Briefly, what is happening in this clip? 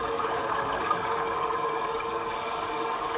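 Underwater ambience: a steady hum.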